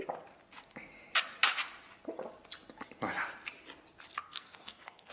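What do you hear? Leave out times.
Noodles slurped up from a bowl of soup in a dozen or so noisy gulps.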